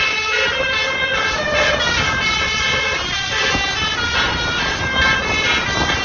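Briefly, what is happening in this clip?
Basuri telolet horns on convoy vehicles playing quick runs of tooting notes that keep changing pitch, over engine and road noise from the passing cars and pickups.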